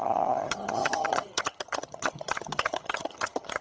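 A loud human call for about a second at the start, followed by a rapid, irregular run of sharp clicks.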